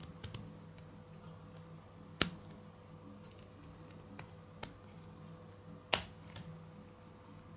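Plastic K'nex connectors clicking and snapping onto K'nex rods as they are pressed together by hand: a few light clicks, then two sharp snaps a few seconds apart, with softer clicks between.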